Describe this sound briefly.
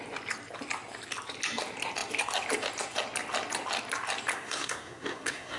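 Close-up eating sounds: wooden chopsticks clicking and scraping against a ceramic bowl of fried rice, with chewing between the clicks and a few longer noisy mouthfuls.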